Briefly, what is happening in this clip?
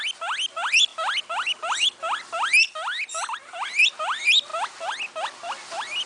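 An animal's call.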